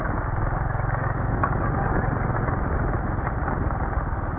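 A motorcycle engine running steadily under way, a low even rumble mixed with road and wind noise.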